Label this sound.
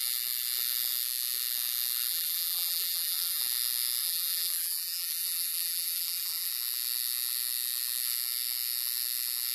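tattoo machine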